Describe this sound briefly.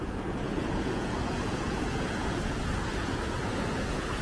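Steady outdoor street ambience: road traffic noise with people's voices in the background.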